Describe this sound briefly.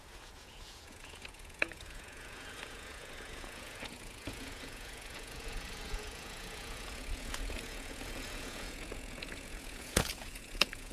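Mountain bike rolling along a dirt singletrack.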